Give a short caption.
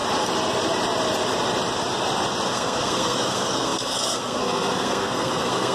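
Steady background noise with a few light metallic clinks.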